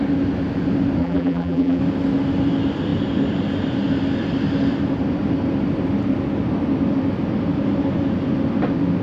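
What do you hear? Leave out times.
Linear induction motor noise from a Bombardier Innovia ART 200 metro train, a steady distorted hum as it slows to a stop at a station.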